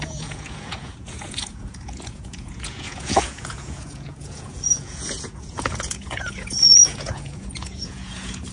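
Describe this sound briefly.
A dog moving about on its collar and lead: scattered faint scuffs and clinks.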